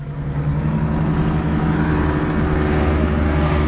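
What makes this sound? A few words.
motorboat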